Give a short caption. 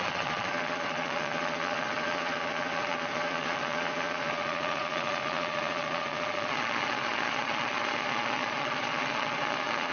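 Horizontal diesel engine running steadily under load, driving a three-phase generator on a test run that lights a bulb, with a steady whine over the engine note.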